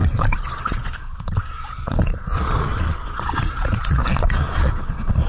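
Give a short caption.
Water sloshing and gurgling against a camera dipped in and out of the water beside a catamaran hull, with many sharp splashes and knocks.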